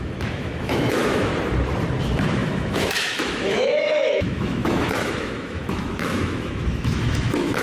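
A squash rally: the ball is struck by rackets and smacks off the court walls and floor in sharp hits at irregular intervals, roughly one a second.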